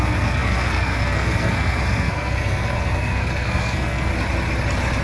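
Heavy diesel engine idling steadily.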